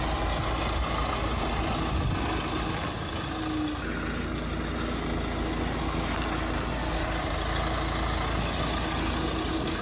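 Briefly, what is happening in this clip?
Mahindra Thar 4x4's engine running at low revs as the vehicle creeps down a dirt slope and drives slowly past, over a low rumble.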